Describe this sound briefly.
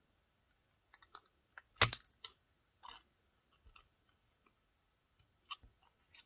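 Scattered small clicks and snips of scissors trimming the edge of a flattened metal bottle cap, each cut a single sharp click.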